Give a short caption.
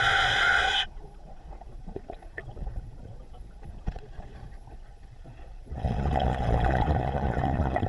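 Scuba diver breathing through a regulator underwater: two full breaths, each a longer rush of exhaled bubbles and a shorter hissing inhale, with a quieter pause between them.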